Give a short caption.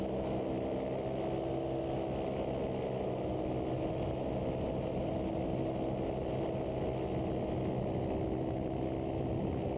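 Paramotor engine and propeller running steadily in flight, the pitch shifting a little now and then.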